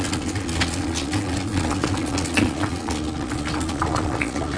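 Spaghetti boiling in a steel pot: faint bubbling with scattered small ticks, over a steady low hum.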